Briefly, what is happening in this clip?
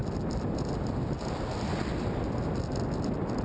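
Steady rush of wind buffeting the microphone of a bicycle-mounted camera while riding along a road.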